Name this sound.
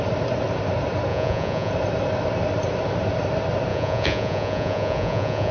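knife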